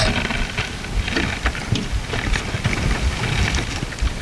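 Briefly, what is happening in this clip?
Small open canoe being paddled on choppy open water: water sloshing against the hull and paddle strokes under a steady rumble of wind on a chest-mounted camera's microphone.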